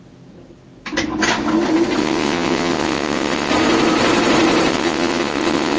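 Bell & Howell 122 LR 8mm film projector starting up about a second in with a few sharp clicks, then running steadily: the mechanical chatter of the film transport over a steady motor hum.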